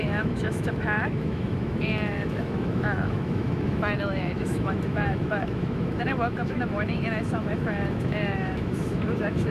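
Steady drone of a jet airliner's cabin in flight, loud and unbroken throughout, with a young woman talking quietly over it.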